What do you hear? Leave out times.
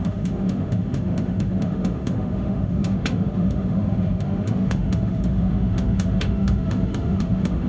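Hand hammer striking a red-hot 6 mm steel rod on an anvil: runs of quick blows with short pauses between, over a steady low hum.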